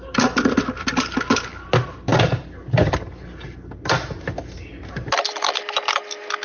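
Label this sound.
blender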